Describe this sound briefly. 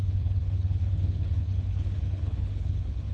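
Steady low rumble of an idling vehicle engine, heard from inside the car's cabin.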